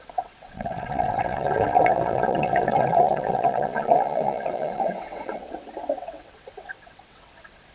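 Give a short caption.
A scuba diver breathing through a regulator, heard underwater.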